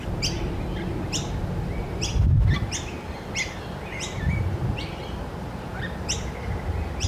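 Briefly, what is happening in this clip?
Grey butcherbird singing.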